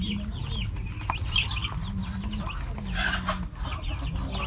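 A brood of young chicks peeping continuously, many short falling peeps overlapping, over a low steady hum. The chicks are lively and warm under a brooder lamp.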